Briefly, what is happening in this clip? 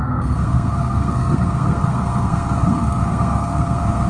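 Fire truck's 8.3-litre Cummins diesel idling steadily.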